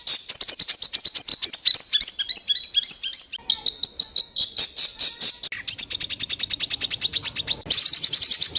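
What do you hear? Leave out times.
Songbird tutor recording for training cage birds.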